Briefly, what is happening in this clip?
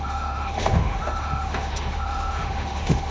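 A machine's engine running steadily.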